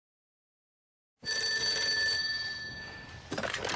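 A telephone bell rings once, starting suddenly about one and a half seconds in, with a bright metallic ring that fades away. Near the end come a few sharp clicks as the handset is lifted from its cradle.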